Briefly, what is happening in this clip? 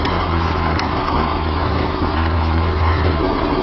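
Rock truck's diesel engine heard from inside the cab as the truck pulls away and drives. The engine note steps up several times and rises and falls as it gathers speed.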